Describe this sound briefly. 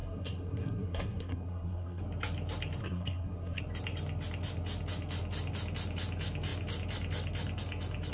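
Dense crackling and crinkling of hands handling things over a plastic basin, over a steady low hum.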